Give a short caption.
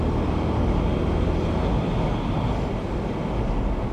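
Yamaha FZ25 single-cylinder motorcycle engine running under way as the bike speeds up.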